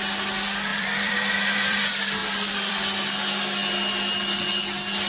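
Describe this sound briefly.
Electric power file (finger belt sander) running, its motor whine dipping and rising in pitch as the narrow sanding belt is pressed into foam board to cut a recess, with bursts of sanding hiss.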